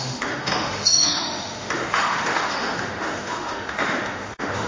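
Table tennis ball being struck back and forth in a rally, a series of sharp clicks off the bats and table, several with a short high-pitched ping. The sound drops out for an instant just before four and a half seconds in.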